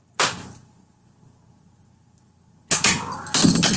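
Cat at play with a spring toy on a wooden parquet floor: one sharp snap about half a second in, then a quick run of clicks and knocks from about three seconds in.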